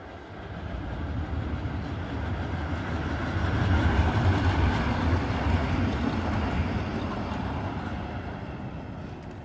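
Škoda 15T articulated low-floor tram running past on the rails. Its rumble and wheel-on-rail noise build as it approaches, are loudest about halfway through as it passes close by, then fade as it rolls away.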